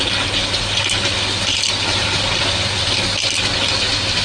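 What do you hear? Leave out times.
Abanaki Oil Boss tramp oil skimmer running: a steady low pump hum, with brief watery sounds at irregular intervals as coolant and oil are drawn into the 3D-printed intake and hose.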